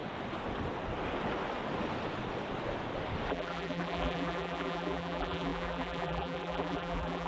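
Loud, steady rush of whitewater around an inflatable raft running a river rapid, with wind buffeting the microphone.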